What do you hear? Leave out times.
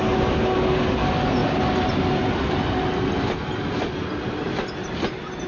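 ÖBB class 93 steam tank locomotive pulling away with a passenger train.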